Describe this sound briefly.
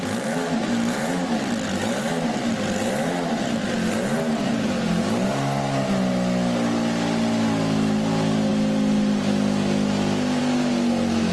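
Ferrari 156/85 Formula One car's 1.5-litre turbocharged V6 running with the car standing still. The revs rise and fall in quick waves as the throttle is blipped again and again.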